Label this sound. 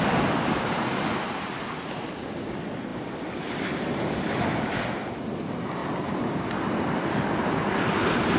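surf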